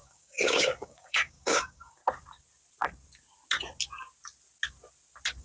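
Close-miked eating sounds of a woman biting and chewing juicy watermelon: a series of short, irregular wet bites, chews and mouth smacks.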